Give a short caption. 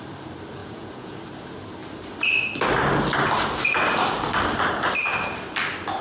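Two table tennis rallies: the ball clicks quickly back and forth between paddles and table, its bounces ringing with a short ping.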